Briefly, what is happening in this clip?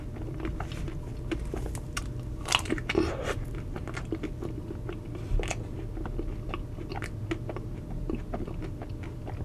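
Close-miked biting and chewing of a chocolate-coated Magnum ice cream bar, its chocolate shell crackling and crunching in many small sharp snaps, with three louder bursts of crunching spread through.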